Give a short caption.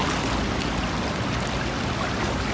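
Small creek running over rocks: a steady rush of shallow flowing water.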